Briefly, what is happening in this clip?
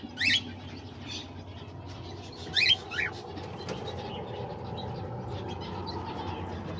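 Cockatiels calling in an aviary.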